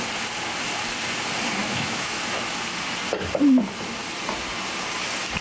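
A steady hiss, with a brief squeak about three and a half seconds in.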